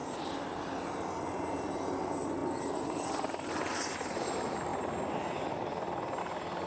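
Mosquito single-seat ultralight helicopter flying low in steep banked turns: steady engine and rotor noise that swells a little louder around the middle.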